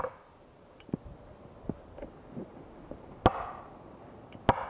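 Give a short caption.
Felling wedges being driven into a tree's back cut with blows from the back of an axe. A few light taps come first.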